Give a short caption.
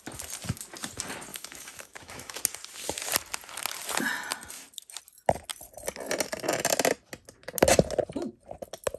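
Rustling and crinkling of plastic packing and bubble wrap being pulled from a shipping box, with small clicking and jangling. Busy for most of the time.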